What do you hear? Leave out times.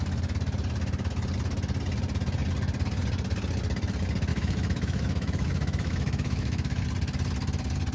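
Wooden river boat's engine running steadily, heard from on board, over a steady hiss of water and wind.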